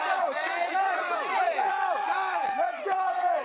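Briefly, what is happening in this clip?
Many spectators shouting and yelling encouragement at once, voices overlapping without a break. Under the shouting, an axe strikes again and again into a yellow-poplar cant being chopped underhand.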